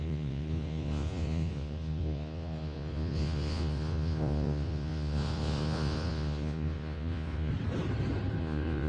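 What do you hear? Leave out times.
Double-stack freight well cars rolling past close by: a loud, steady rumble and clatter of steel wheels on rail. Four long, pitched tones rise out of it and fade at intervals.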